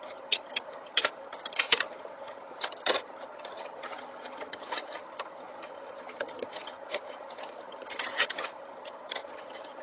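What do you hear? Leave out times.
Flat-pack furniture being unpacked: wooden panels, foam blocks and cardboard knock, clatter and scrape against each other in irregular sharp knocks.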